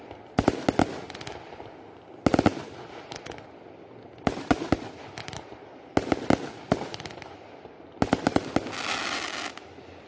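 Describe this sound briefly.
Fireworks display: aerial shells going off with sharp bangs, some single and some in rapid crackling volleys.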